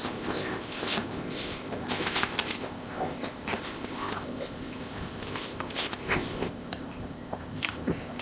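A person biting into and chewing a breaded fried chicken sandwich, with irregular small crunches and clicks.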